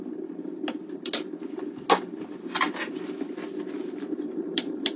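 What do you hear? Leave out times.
Kitchen knife clicking against a cutting board while slicing an avocado.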